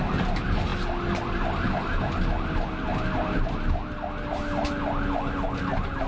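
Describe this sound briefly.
Fire engine sirens heard from inside the cab while responding.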